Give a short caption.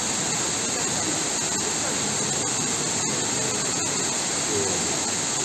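Steady rush of water from a tall, narrow waterfall falling down a rock face. Faint voices of people can be heard in the background.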